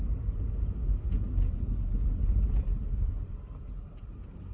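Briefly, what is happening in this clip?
Steady low rumble of road and engine noise inside the cabin of a Volkswagen Polo GT on the move.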